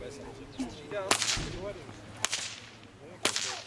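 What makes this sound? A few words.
whip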